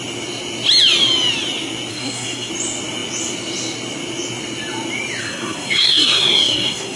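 Roadside hawk calling twice, about five seconds apart, each call a harsh scream falling in pitch and lasting under a second. A steady high insect drone runs underneath.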